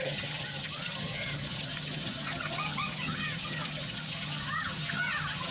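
Floor fountain water jets spraying and splashing onto wet paving, a steady hiss of water, with voices calling out briefly now and then.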